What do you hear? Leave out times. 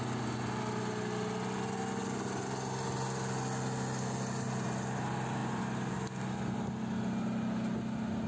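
John Deere 3140 tractor's six-cylinder diesel engine running steadily under load while pulling a three-furrow plough through the soil.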